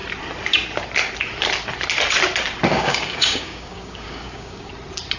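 Thin plastic snack bag crinkling and crackling as it is twisted shut and handled, with the rustle and knock of a small cardboard box being picked up. The crackles come thick for a few seconds, then thin out to a few clicks.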